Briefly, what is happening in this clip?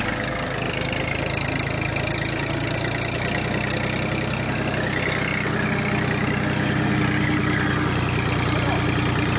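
Massey Ferguson 1035 tractor's three-cylinder diesel engine running steadily, heard from the driver's seat while it pulls a seed drill.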